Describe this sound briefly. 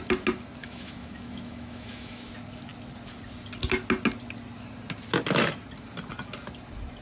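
A metal fork scraping avocado flesh from its skin, with scattered clinks and knocks of cutlery against a plate and a plastic cup, in short clusters.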